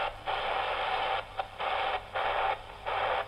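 A shortwave broadcast on the 25 meter band played through the small speaker of an XHDATA D-220 pocket radio: thin, narrow-band audio in short stretches with brief dips between them. The station comes in nice and strong with a wirewound resistor on a wire antenna's end coupled to the radio's whip.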